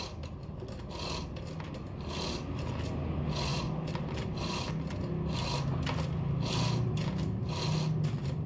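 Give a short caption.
Mountain bike chain being scrubbed with a cloth soaked in vinegar and dish soap cleaning solution.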